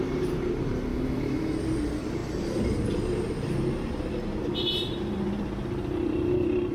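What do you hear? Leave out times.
Street traffic: vehicle engines running steadily.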